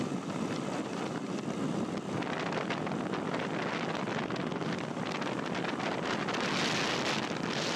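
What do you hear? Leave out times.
Wind rushing over the microphone of a phone mounted on a model Cessna, over the model's running motor.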